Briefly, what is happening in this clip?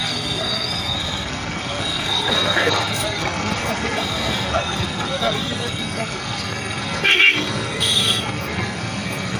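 Street traffic noise of idling and creeping motorbikes and cars, with crowd chatter.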